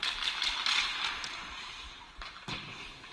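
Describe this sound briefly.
Hockey skate blades scraping and carving across the ice, with repeated sharp clacks of a hockey stick hitting the puck and the ice.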